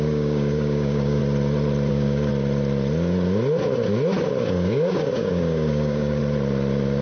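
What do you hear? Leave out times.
2023 BMW M 1000 R's inline-four engine running with no muffler fitted, straight out of the open link pipe.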